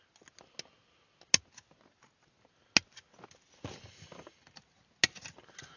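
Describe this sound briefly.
Plastic model-kit parts being snipped off a plastic sprue with side cutters.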